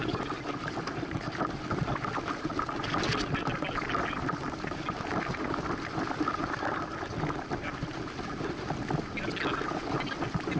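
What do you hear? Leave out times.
Water rushing and splashing steadily along the hull of a Santana 525 sailboat moving under sail.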